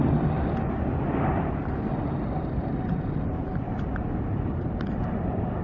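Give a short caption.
Jet airliner's engines at climb power just after takeoff, a steady heavy noise that holds at much the same level throughout.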